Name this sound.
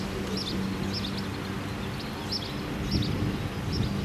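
bird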